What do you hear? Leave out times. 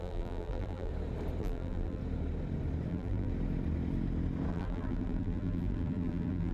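Superbike engine running steadily at low speed while the rider is on the move.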